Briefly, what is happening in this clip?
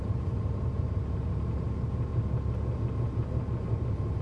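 Cummins ISL9 diesel engine of a 2009 NABI 40-SFW transit bus running steadily, heard from on board the bus.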